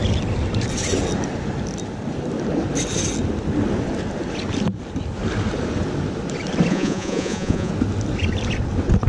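Sea water sloshing and splashing against the concrete blocks of a breakwater, with a few brief louder hissing splashes, while wind rumbles on the microphone.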